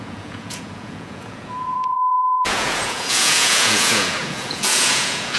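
Steady background hiss. About two seconds in, a single steady beep tone lasting about a second, then a moment of dead silence. After that comes a loud rushing noise with faint voices.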